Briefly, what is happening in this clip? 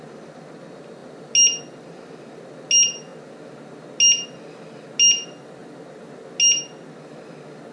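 Electric glass-ceramic hob's touch-control keys beeping as they are pressed, seven short high beeps at uneven intervals while the time setting is stepped up and down.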